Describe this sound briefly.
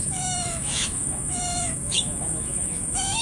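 Animal calls.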